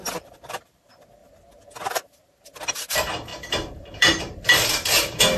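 Small metal clicks and clinks from a tiny steel wood stove's air-intake covers being worked loose by hand. The clicks are sparse at first, then sharper and more frequent from about two and a half seconds in.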